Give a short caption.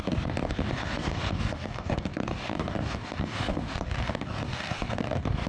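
Fireworks going off in a dense, continuous run of rapid crackling pops.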